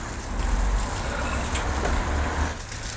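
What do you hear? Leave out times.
Water spraying from a garden hose onto a wet concrete driveway.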